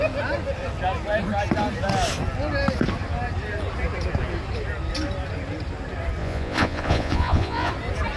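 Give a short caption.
Foam-padded LARP swords striking shields and each other in sparring: a series of sharp smacks at irregular intervals, with voices talking in the background.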